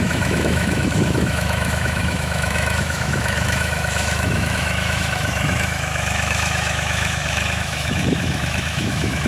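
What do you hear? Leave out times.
Tractor engine running steadily as it drives a tractor-mounted boom sprayer through a field crop.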